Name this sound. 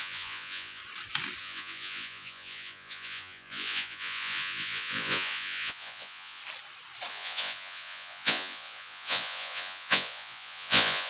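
knocking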